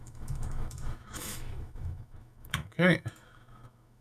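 Computer keyboard typing: a run of quick, light key presses, then a couple of sharper clicks shortly before a single spoken "okay".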